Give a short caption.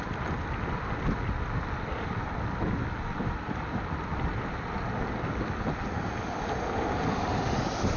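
Wind buffeting the microphone, with steady road rumble, while riding an electric scooter at speed on asphalt.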